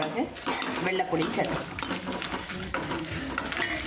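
Metal ladle stirring and scraping in an aluminium kadai while dried red chillies, green chillies, garlic and curry leaves fry and sizzle in hot oil, with quick scraping clicks throughout.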